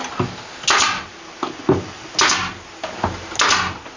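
Pneumatic nail gun firing three times, about a second and a half apart, each shot a sharp double crack, driving nails into a plywood cabinet; lighter knocks of the tool against the wood between shots.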